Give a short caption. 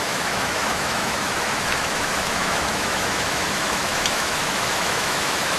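Steady rain falling, an even hiss of many drops.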